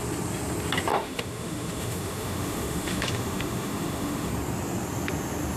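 Handling noise as a steel rule is set against a plywood box: two sharp clicks about half a second in, then a few faint ticks, over a steady background hum.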